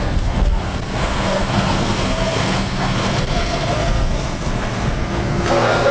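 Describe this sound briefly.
Street traffic with a vehicle engine running close by, a continuous rumbling noise.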